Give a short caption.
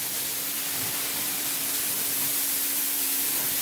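Pressure washer spraying water over a car: a steady, loud hiss over a constant hum.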